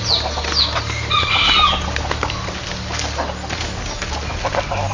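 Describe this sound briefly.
Chickens calling.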